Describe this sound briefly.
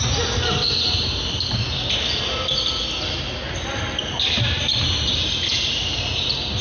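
Indoor basketball game: a basketball bouncing repeatedly on a hardwood court amid players' shouts, echoing in a large gym.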